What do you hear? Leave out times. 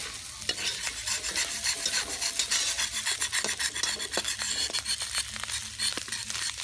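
Chopped beef innards sizzling in oil in a wok over a wood fire, with a metal spatula scraping and clicking against the pan as they are stir-fried.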